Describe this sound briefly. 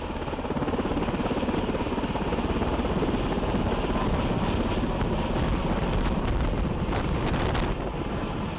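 U.S. Coast Guard Sikorsky H-60 Jayhawk helicopter taking off and climbing overhead: rotor and twin-turbine noise with its rotor wash buffeting the microphone.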